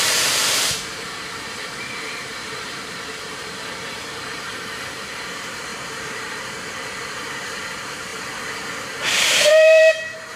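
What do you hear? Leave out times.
Rebuilt Bulleid Battle of Britain class steam locomotive 34053 standing with steam blowing off hard at its safety valves.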